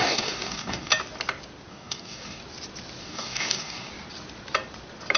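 Scattered light metallic clicks and short scrapes of a motorcycle's rear brake pad and caliper being worked by hand, with the pad not coming free of the caliper.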